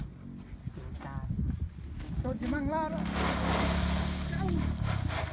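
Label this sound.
gravel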